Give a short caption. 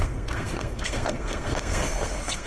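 Close-miked eating sounds from a mukbang.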